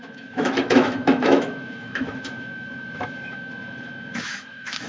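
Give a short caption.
MIG welder tacking sheet-metal body panels with spot welds and short stitches.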